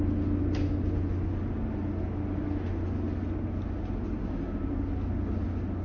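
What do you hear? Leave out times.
Steady low hum of a ship's running machinery, heard inside the ship's accommodation.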